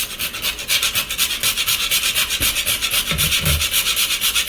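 A whole nutmeg being grated on a fine rasp grater: quick, even back-and-forth scraping strokes with a dry, hissy rasp.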